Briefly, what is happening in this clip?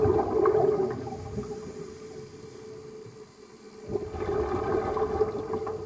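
Scuba diver breathing through a regulator underwater.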